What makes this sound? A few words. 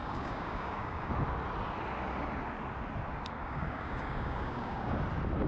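bicycle ride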